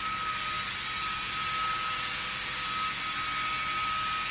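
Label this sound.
model airplane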